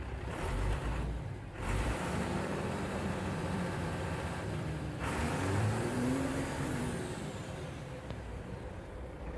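International DT360 inline-six turbo diesel in a 1993 International 4700 running through its vertical exhaust stack. It is revved up and let back down twice over a steady idle, and a loud rushing hiss comes with the first rev.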